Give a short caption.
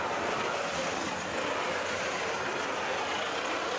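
FRC swerve drive robot running its drive motors as it moves across the floor.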